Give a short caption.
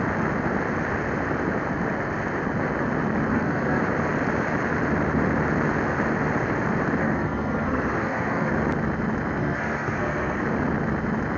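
Steady whir of a small RC plane's motor and propeller in flight, mixed with wind rushing over the onboard camera's microphone, swelling and easing slightly in level.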